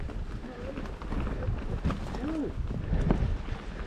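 YT Jeffsy mountain bike riding fast over a leaf-covered dirt trail: a continuous rumble of tyres and wind with frequent clicks and rattles from the bike.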